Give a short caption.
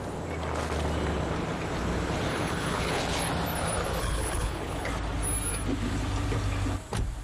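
Flatbed work truck's engine running as it drives up and pulls to a stop.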